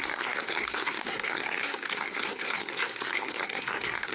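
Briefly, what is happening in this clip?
Sustained applause from ranks of cadets, many hands clapping at once in a dense, steady patter.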